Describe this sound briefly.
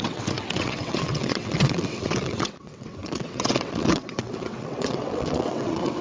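Lego train running on plastic Lego track close to the microphone: a continuous clattering rattle of many small clicks from the wheels and track.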